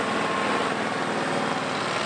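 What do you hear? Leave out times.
Trial truck's diesel engine working hard under load while climbing out of a mud pit. The engine note rises and falls several times as the throttle is worked.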